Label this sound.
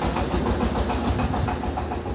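engine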